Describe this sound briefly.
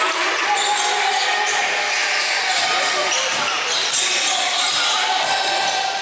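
Live game sound from an indoor basketball court: the ball bouncing on the hardwood, with players and onlookers calling out. The big gym makes it all echo.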